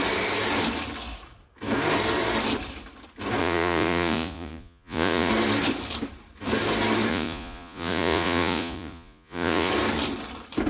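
Old countertop blender blending a thick banana and beetroot fruit smoothie, switched on and off in short pulses: about nine bursts of a second or so each, with brief pauses between.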